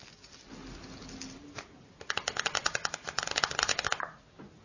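Long acrylic fingernails tapping rapidly on a plastic lip-mask sachet, ASMR-style: a fast run of crisp clicks, about fifteen a second, that starts about halfway through and lasts about two seconds. Before it there are softer pats and rustles.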